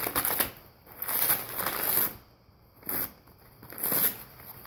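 Brown packing paper crinkling and tearing as a golden retriever chews and rips at it, in four bursts of a second or less.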